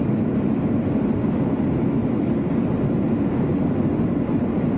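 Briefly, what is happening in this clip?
Steady running noise inside a passenger car of a 200 series Shinkansen travelling between stations, a constant low-pitched din with faint steady tones above it.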